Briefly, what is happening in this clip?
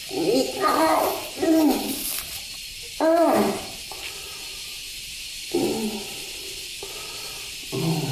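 A woman sobbing in uneven bursts, with wavering, breaking cries.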